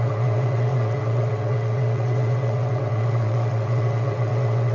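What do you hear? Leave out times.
Metal lathe running steadily, a loud low hum from its motor and drive with a steady whine above it, as the spindle turns the work for a light threading scratch pass.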